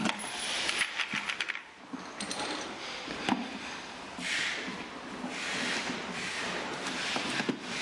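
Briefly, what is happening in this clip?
Rear wheels being worked off the axle of a toy electric ride-on dune buggy.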